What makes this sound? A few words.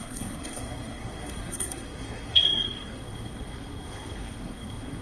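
kitten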